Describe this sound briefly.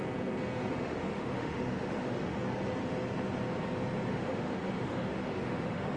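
Cabin noise of an MD-82 airliner during its takeoff roll and climb-out: the tail-mounted Pratt & Whitney JT8D turbofan engines running at takeoff thrust, a steady loud noise with several steady whining tones, heard from inside the cabin.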